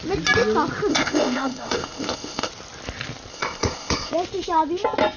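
Cooking in a pot or pan: stirring and frying, with a handful of sharp clicks of a utensil against the pot.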